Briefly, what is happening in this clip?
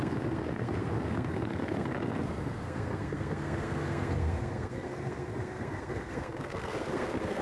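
Pickup truck V8 engine at full throttle in a drag race, heard from inside the cab.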